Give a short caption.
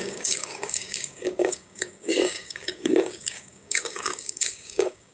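Slate chips being crunched between the teeth close to the microphone.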